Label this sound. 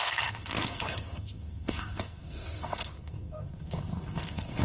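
cat food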